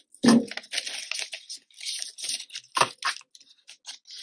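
Banknotes crinkling and rustling as they are handled and slid into a clear plastic binder pocket. There is a soft knock about half a second in and a sharp click near three seconds.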